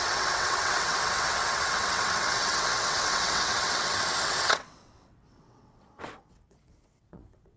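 DeWalt 18V cordless combi drill running at a steady speed, boring a pilot hole for a hinge screw into a softwood door edge; it stops abruptly about five seconds in. Two light knocks follow.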